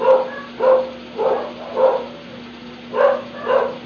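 A dog barking repeatedly, about two barks a second, with a short pause in the middle.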